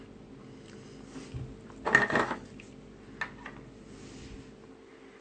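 Brief light clatter of hard plastic model-kit parts being handled, knocked and set down, followed about a second later by a single small click, over a faint steady hum.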